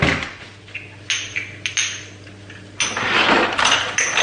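Kitchen clatter: small spice jars and utensils knocked and set down on a countertop, a few separate sharp clicks and knocks, then a busier stretch of clinking and rummaging near the end, over a low steady hum.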